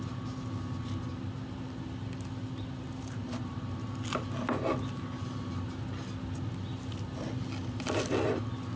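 Large knife cutting through smoked beef short ribs and knocking on a wooden cutting board: a sharp knock about halfway through, a short scrape-like patch later, and another knock near the end, over a steady low hum.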